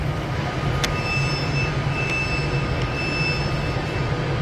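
Class 390 Pendolino electric train at the platform with a steady low hum. A high-pitched tone comes and goes in several short stretches, with a single sharp click about a second in.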